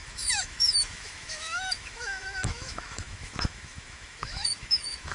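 A dog whining in a series of short, pitched whimpers that slide up and down. A couple of sharp clicks come about halfway through.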